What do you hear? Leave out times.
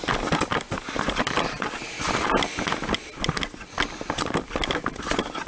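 Handling noise from a camera being fitted onto its mount and set in place: continuous rustling and scraping with many small clicks and knocks.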